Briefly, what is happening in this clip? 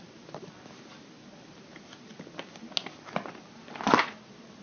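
Pages of a ring binder turning, their clear plastic sheet protectors crinkling and rustling in a few short bursts.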